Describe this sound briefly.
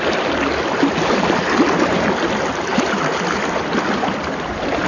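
Shallow, fast river current rushing steadily over a rocky riffle, heard close to the water's surface.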